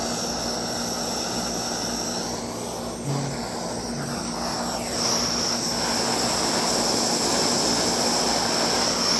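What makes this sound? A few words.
blow torch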